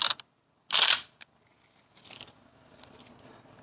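A single 12-gauge shotgun shot about a second in, sharp and brief.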